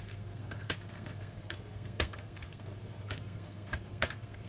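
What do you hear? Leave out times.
Irregular sharp clicks and taps of a small metal tool working at the plastic reflector sheet and metal backplate of an LED TV panel during backlight disassembly, over a low steady hum.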